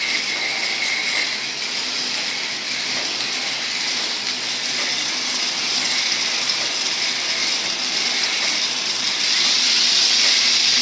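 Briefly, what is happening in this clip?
Several small K'NEX electric motors and their plastic gear trains running, a steady high whirring and rattling of plastic gears.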